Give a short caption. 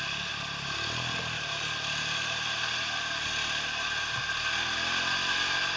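Quad bike engine running at low speed, faint and steady.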